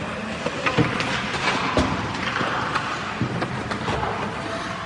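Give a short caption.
Ice hockey rink noise: skate blades scraping the ice under a steady hiss, with several sharp knocks of sticks hitting pucks.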